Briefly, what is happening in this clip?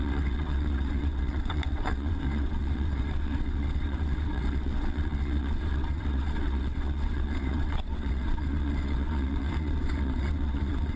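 Steady, loud, low wind rumble buffeting the microphone of a GoPro carried on a moving bicycle.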